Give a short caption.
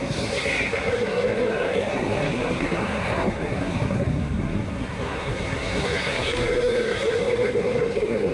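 Go-kart running at speed, heard from on the kart: a steady whine that dips and rises a little through the corners, over road and chassis noise.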